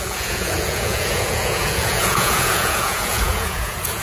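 Small waves breaking and washing up a sand-and-pebble beach in a steady rush, with a low rumble of wind on the microphone.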